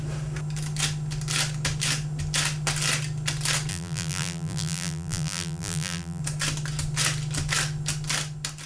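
Irregular crisp clicks and crackles, a few a second, as soft warm bioplastic is handled and worked, over a steady low hum. The sound cuts off abruptly near the end.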